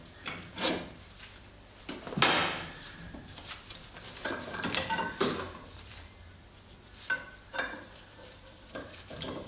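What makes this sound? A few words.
bench vise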